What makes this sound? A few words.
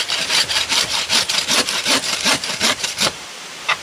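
bow saw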